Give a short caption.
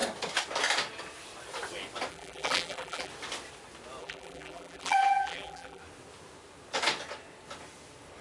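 Dm7 diesel railcar running slowly along the track, its engine and wheels making a steady noise with scattered clicks.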